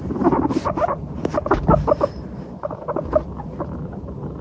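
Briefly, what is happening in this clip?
Guinea pigs chutting as they walk.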